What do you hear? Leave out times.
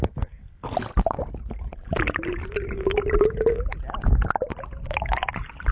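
Action camera held underwater: muffled gurgling and sloshing of water around the camera housing.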